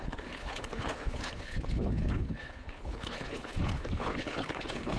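Mountain bike rolling over a rocky dirt trail: tyres crunching on stones and the bike rattling and knocking in quick irregular clicks, with a louder low rumble a little under halfway through and again about three-quarters of the way.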